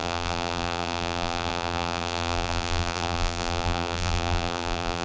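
Wind rumbling on an outdoor microphone, a steady low noise, with a few faint short rustles of dry fallen leaves underfoot.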